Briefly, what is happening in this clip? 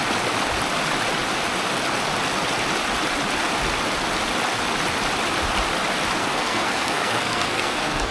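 The Rio Grande rushing over a shallow rocky riffle: a steady, even rush of flowing water.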